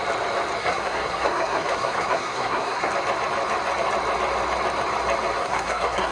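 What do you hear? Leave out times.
Gear hobbing machine running, a steady mechanical whir and clatter of its gear train and hob spindle, with a faint high whine.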